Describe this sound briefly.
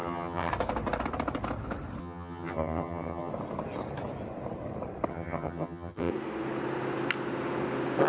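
Skateboard wheels rolling on concrete sidewalk, with sharp clacks of the board popping and landing flat-ground tricks several times through the stretch.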